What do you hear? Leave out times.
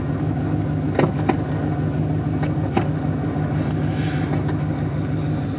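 A 2001 GMC Sierra 2500HD pickup's engine idling steadily in reverse, heard from inside the cab, with a few light clicks.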